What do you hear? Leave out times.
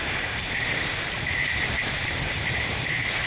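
Wind buffeting and water rushing past an action camera skimming through a boat's wake.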